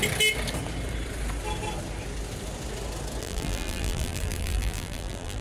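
Busy city street traffic: vehicle engines giving a steady low rumble, with a short car-horn toot right at the start and faint brief horn-like tones about one and a half and three and a half seconds in.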